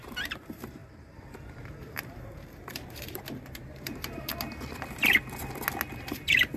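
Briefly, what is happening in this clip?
Budgerigar chicks in a wooden nest box giving short, raspy chirps at irregular intervals.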